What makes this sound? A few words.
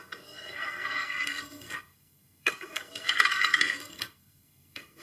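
knife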